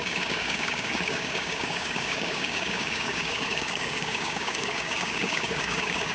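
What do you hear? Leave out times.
Water trickling steadily in a shallow irrigation ditch, a constant fine splashing hiss.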